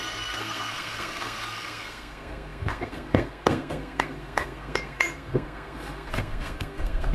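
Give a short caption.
A cordless drill with a whisk attachment runs at a steady whine, stirring liquid in a steel pot.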